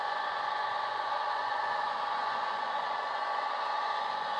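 HO-scale model trains running on the layout: a steady whir from their small electric motors and wheels on the track.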